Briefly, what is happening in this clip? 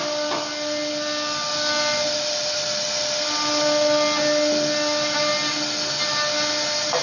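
CNC router carving wood.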